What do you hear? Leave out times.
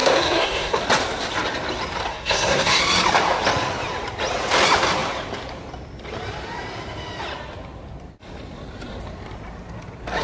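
Thunder Tiger MT4 G3 electric RC monster truck running on a 4S LiPo and accelerating hard, its motor whine rising and falling in pitch over tyre noise.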